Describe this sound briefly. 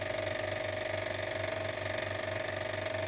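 A steady machine-like drone: a low hum under several held tones.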